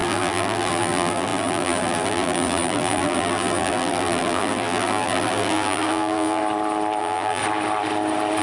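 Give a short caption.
AS.332 M1 Super Puma military helicopter flying overhead.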